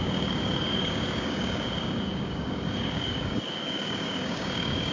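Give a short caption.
Farm tractor's diesel engine running as it drives a rear-mounted rotary sweeper brush that sweeps dust off the road.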